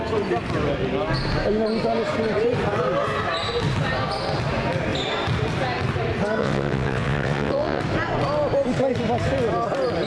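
Basketballs bouncing on a hardwood gym floor, many dribbles in an uneven patter, over the steady chatter of many spectators' voices in a large gym.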